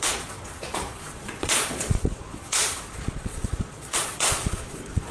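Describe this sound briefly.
Bubble wrap being popped by hand: sharp single pops at irregular intervals, about five loud ones and several fainter ones, with light crinkling of the plastic between them.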